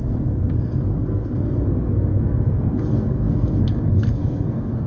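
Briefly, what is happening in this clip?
Road and engine noise heard inside a moving car's cabin: a steady low rumble.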